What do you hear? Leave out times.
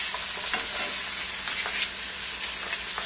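Hake fillets sizzling in hot oil in a frying pan, a steady frying hiss with a few faint clicks.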